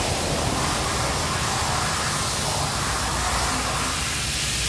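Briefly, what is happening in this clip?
Gantry cutting torch cutting steel plate: a steady, loud hiss with a low rumble underneath.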